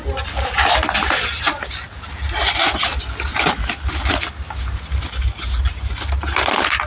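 Laminated seed pouches faintly rustling and crinkling as they are handled and stacked together. There are several short bursts, and the loudest comes near the end.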